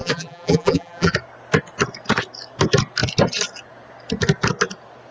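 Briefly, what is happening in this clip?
Computer keyboard keys being typed in short, irregular runs of clicks.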